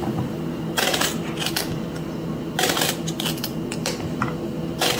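Kitchen knife slicing a whole eggplant into thick rounds: three faint cuts about two seconds apart.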